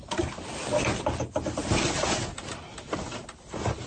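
Quilt layers rustling and sliding across the sewing machine bed as they are turned by hand, with a few faint clicks.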